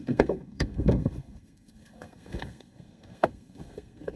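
Scattered knocks, clicks and rustling of someone climbing into a pickup truck, with a heavier knock about a second in and a sharp click about three and a half seconds in.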